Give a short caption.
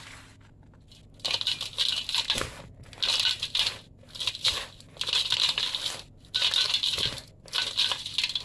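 Dry sand-cement mix crumbled by hand and sifted through the fingers into a stainless steel bowl: gritty crunching and grains trickling onto the metal in irregular handfuls.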